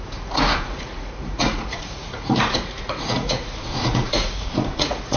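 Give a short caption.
A hand carving tool shaving and scraping a block of wood in short, irregular strokes, with a few sharper, louder cuts scattered through.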